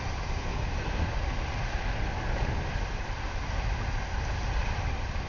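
Steady rush of river water around a paddled raft, with wind buffeting the microphone.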